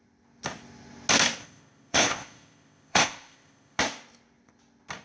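Heavy meat cleaver chopping pieces of raw duck on a round wooden chopping block: six sharp chops, about one a second, the second one the loudest.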